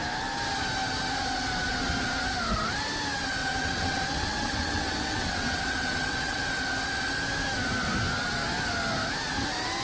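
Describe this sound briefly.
FPV racing quadcopter's brushless motors and propellers whining, the pitch rising and falling with the throttle.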